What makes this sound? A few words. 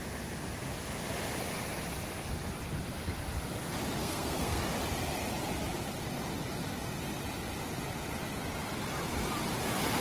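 ocean waves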